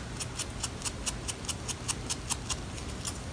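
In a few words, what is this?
ticking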